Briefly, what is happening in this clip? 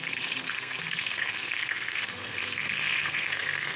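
Patties of minced beef liver and chicken sizzling in hot oil in a frying pan: a steady hiss with many small spitting crackles.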